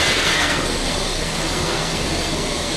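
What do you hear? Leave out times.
Steady mechanical noise of two 3 lb combat robots' drive motors as they shove against each other in a pushing match, their weapons not spinning.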